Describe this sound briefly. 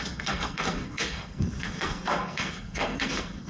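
Flowrite remote drain plug cable being worked by hand through the boat's rear drain opening: irregular light clicks, taps and scrapes, over a low steady hum.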